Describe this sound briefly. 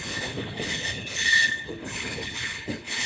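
Passenger train coaches running and slowing as the train arrives at a station.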